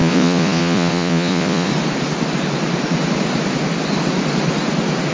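Outdoor ambience: a steady, even hiss of background noise with a few faint, brief bird chirps.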